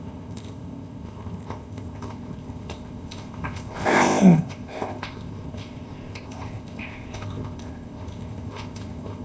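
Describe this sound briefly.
Close-miked eating.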